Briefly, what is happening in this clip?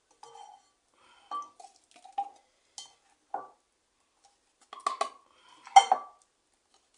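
Kitchen utensils and dishes clinking and tapping in scattered short knocks, a few with a brief metallic ring.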